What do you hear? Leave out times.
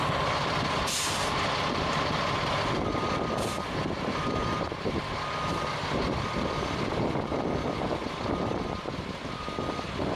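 Sterling LT8500 dump truck's Caterpillar 3126 inline-six turbo diesel running as the truck manoeuvres.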